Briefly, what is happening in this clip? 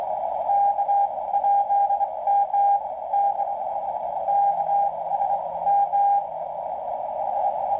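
Morse code (CW) from coast station KPH received on a shortwave communications receiver tuned to 8642 kHz. A single tone keys on and off in dots and dashes over a narrow band of static hiss.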